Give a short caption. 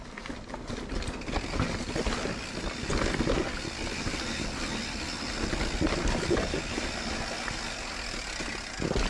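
Mountain bike rolling over a rough, rocky trail: steady tyre and ground noise.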